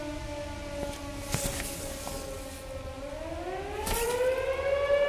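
Dam warning siren wailing. Its pitch sags slightly, then winds up over about a second and holds high near the end.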